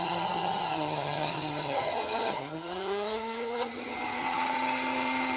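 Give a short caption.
Dremel rotary tool in a hobby drill press drilling a 1/16-inch hole through a mild steel fender washer.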